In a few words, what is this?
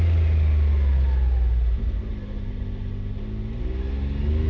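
UTV engine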